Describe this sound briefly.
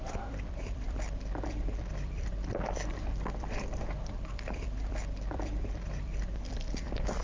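Close-miked eating of chopstick-fed Mie Kober noodles: slurping and chewing, with irregular wet clicks and smacks, several of them louder than the rest.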